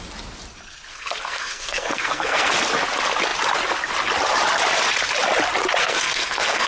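Water splashing and trickling, with many small splashes and clicks, growing louder from about a second in.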